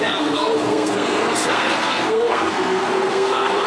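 A pack of Pro Stock race cars running together at speed on a short oval, a steady engine drone whose pitch shifts up and down as the field goes around.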